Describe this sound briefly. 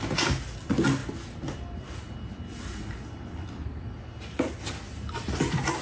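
Parts and their packaging being handled and unpacked.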